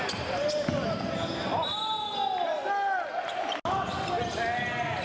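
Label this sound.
basketball game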